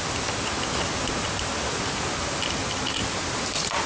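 A few faint, scattered metal clicks and ticks as a small valve-core tool unscrews and lifts out the core of a bicycle inner tube's Presta valve, the sharpest click near the end.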